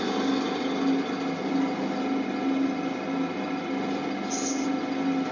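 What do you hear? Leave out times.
Lapidary grinding machine running steadily: its electric motor hums as the horizontal disc spins, and a gemstone is rubbed against the disc.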